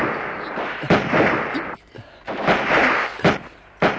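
Gunshots in a firefight: about five loud shots roughly a second apart, each with a short noisy tail.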